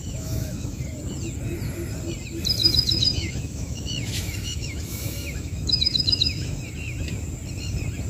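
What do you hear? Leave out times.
Field ambience with birds calling.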